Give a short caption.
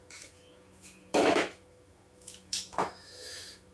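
Boiled crab shell being cracked and broken apart by hand: a handful of short, sharp crunching cracks.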